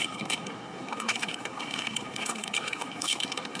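Light, irregular metallic clicks and clinks from handling the wire connectors and metal parts of a turbo broiler's lid, the sharpest click about three seconds in.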